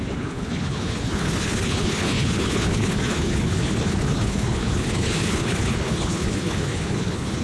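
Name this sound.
surf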